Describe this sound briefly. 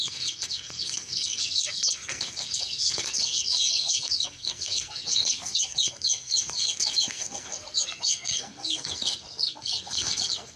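Two hens fighting: wings flapping and feet scuffling in bouts.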